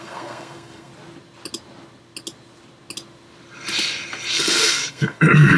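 A few faint, sharp clicks in quick pairs, typical of a computer mouse being clicked to control video playback. Near the end comes a breathy exhale and then a louder throat or breath noise from the narrator.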